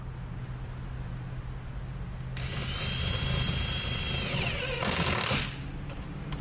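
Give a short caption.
A power drill driving screws into the wooden fence gate to mount its hardware. Its motor whines as it spins up, and it drives in five short loud bursts, over a steady low hum.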